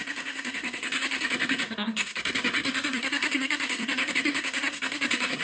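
Spirit box radio sweeping through stations, played through a small speaker: a steady, rapidly chopped hiss of static, with a brief voice-like snatch about one and a half seconds in.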